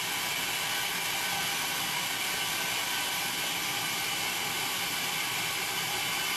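Electric food processor motor running steadily as it purées cooked chickpeas.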